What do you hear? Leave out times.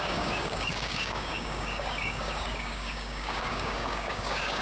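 Elephant calf splashing and wallowing in a muddy waterhole, in uneven bouts of sloshing.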